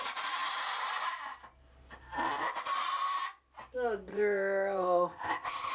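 Nigerian Dwarf doe in labour crying out while she pushes: two long, hoarse, breathy bleats, then a clearer drawn-out bleat about four seconds in that drops in pitch and holds.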